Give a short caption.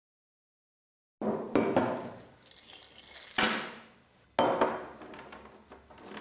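Small spindle-shaped pieces of solidified lead tipped out of a glass beaker onto a cloth, clattering and clinking against the glass and each other.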